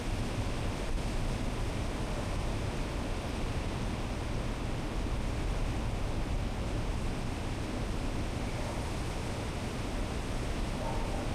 Made this recording to share with the community. Recorded what I was hearing outside my bedroom window. It's a combination of various sounds for about 33 minutes. I did normalize the track a little bit and added a Low Shelving EQ filter. There are mic bumps and movements that you'll need to take out or edit out. I hope it's may be useful for your project. The rustling sound coming from Palm Trees can be used for other types of trees blowing in the wind.